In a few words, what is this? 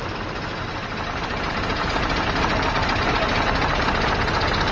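vehicle engine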